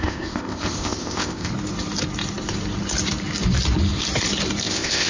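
Soft handling sounds of gloved hands pressing and shaping a dense paste of crushed edible clay: scattered light clicks and taps, with a low soft thump about three and a half seconds in.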